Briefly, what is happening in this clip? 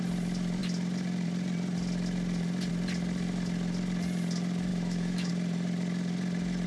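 Porsche 911 GT3's naturally aspirated flat-six engine idling steadily.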